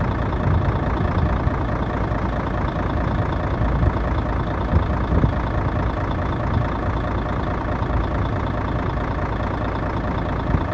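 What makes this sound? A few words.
truck engine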